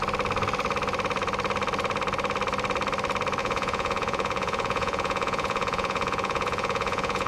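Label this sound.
mechanical hum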